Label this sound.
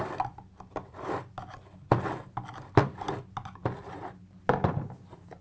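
clutch basket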